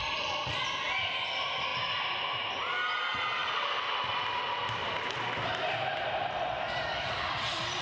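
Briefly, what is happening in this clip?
Basketball bouncing as it is dribbled on a sports-hall court, mixed with players' shouted calls, echoing in a large hall.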